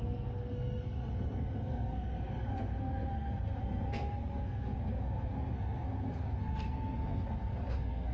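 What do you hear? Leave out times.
Inside a State Railway of Thailand Red Line electric commuter train (Hitachi AT100) running on the elevated track: a steady low rumble of wheels and car.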